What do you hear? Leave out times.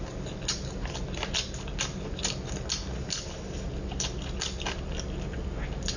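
A person chewing and biting roast chicken close to the microphone.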